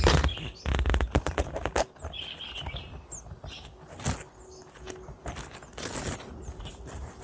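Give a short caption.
Guinea pigs chewing and crunching on fresh greens and flowers: a run of crisp crackles and snaps, with a few short high chirps in between.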